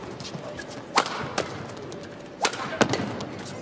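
Badminton rackets striking a feather shuttlecock during a doubles rally: a series of sharp hits about a second apart.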